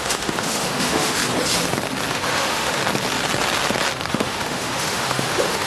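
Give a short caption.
Steady rain falling, a continuous crackling patter.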